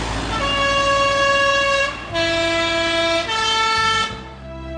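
Swiss PostBus three-tone horn sounding its tune once: three long notes, high, then low, then middle, each about a second long.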